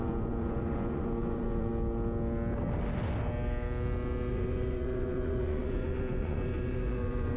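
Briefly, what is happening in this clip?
Gilera Runner 180 scooter's two-stroke engine held at steady high revs under throttle, with wind noise on the microphone.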